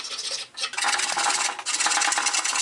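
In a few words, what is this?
hand plane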